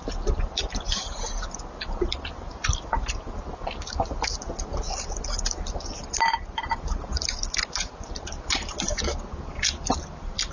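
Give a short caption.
A person chewing braised pig's trotter with rice, close to the microphone: wet chewing with many irregular small smacks and clicks, and a few louder smacks.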